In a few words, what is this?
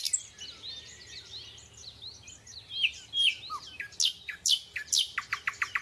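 nightingale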